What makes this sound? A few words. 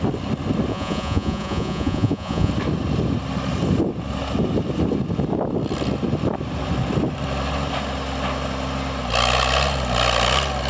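tractor engine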